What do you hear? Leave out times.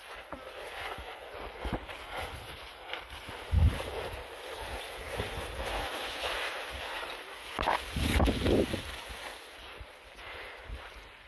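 Footsteps on dry ground, with leaves and branches brushing and rustling while walking through dense bush.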